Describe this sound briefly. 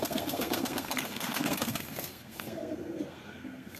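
A flock of domestic pigeons cooing, with wing flapping and many quick sharp ticks throughout.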